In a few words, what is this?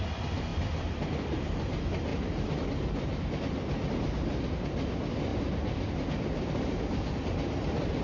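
train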